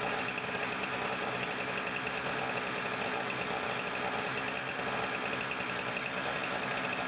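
Engine running steadily at an even speed.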